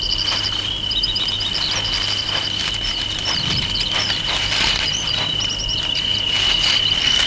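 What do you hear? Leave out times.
A desert insect chorus: a steady, high-pitched trill with many short, high chirps laid over it and scattered soft clicks.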